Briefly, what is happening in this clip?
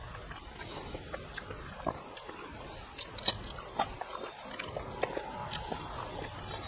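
Close-up eating sounds: fingers mixing rice with cooked vegetables on a steel plate and the eater chewing.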